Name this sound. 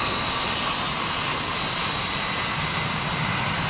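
jet engine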